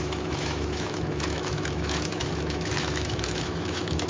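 Plastic instant-noodle packet crinkling as it is handled, a dense run of crackles, with a faint steady hum underneath.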